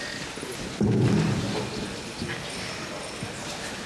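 A single sudden thump on a handheld microphone about a second in, as it is moved and handled, then a low muffled rumble that fades over about a second. Behind it is the quiet background noise of a theatre hall.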